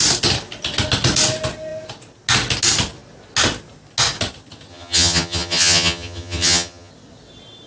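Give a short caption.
Fast typing on an external computer keyboard: rapid runs of key clicks with short pauses between them, at about 60 words a minute during a timed typing test.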